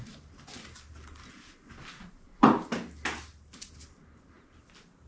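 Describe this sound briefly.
A few sudden dull knocks over faint rustling.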